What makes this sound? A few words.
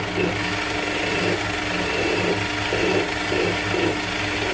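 lathe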